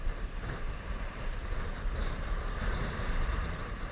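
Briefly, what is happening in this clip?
Wind buffeting the camera microphone in a steady low rumble, with small waves washing over a stony shoreline.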